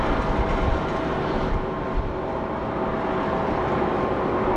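Boeing 777-300ER's GE90 jet engines running loud and steady as the airliner rolls out on the runway after landing, a dense roar with a faint steady whine through it.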